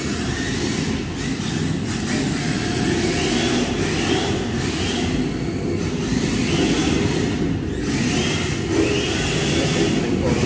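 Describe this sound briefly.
Electric motors of several RC drift cars whining, one short rising whine after another as the cars throttle up, over a steady rumble of tyres on the track surface.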